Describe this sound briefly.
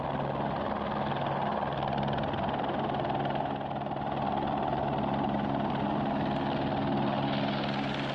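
Eurocopter AS350 Écureuil helicopter's rotor and turbine running steadily as it flies past and comes in to land, slowly growing louder.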